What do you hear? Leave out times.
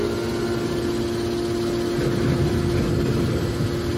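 The hydraulic power unit of a car scrap baler (an electric motor driving a hydraulic pump) running with a steady hum.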